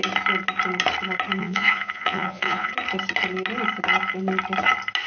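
Metal spatula scraping and clinking against a kadhai while stirring peanuts to dry-roast them, with repeated short clicks and scrapes.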